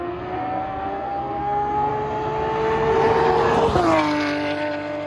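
Porsche 992 GT3's 4.0-litre flat-six, fitted with prototype street headers and a loud muffler, accelerating hard with its note rising steadily and growing louder. About four seconds in it passes close by, and the pitch drops sharply to a steady lower note.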